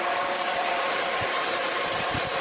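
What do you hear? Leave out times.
Wood lathe running with a steady motor whine while a hand-held turning tool cuts the spinning wood, giving a continuous rough scraping with small ticks as shavings come off.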